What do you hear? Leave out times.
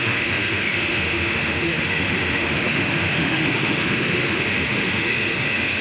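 Loaded coal cars of a long freight train rolling past, steel wheels on the rails making a loud, steady rumble with a constant high ringing tone over it.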